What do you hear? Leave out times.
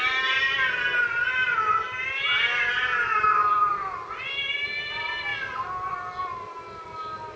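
Cats meowing and caterwauling: a nearly unbroken run of long, wavering calls that rise and fall in pitch.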